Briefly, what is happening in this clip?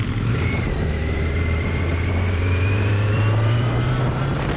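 Kawasaki Z900's inline-four engine running hard on the road, its note rising under throttle and dropping back several times, with wind rushing over the microphone.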